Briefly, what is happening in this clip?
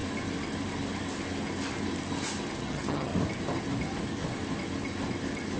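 Cookie packing line running: conveyor motors and machinery give a steady hum with a thin high whine, broken by a few short hisses.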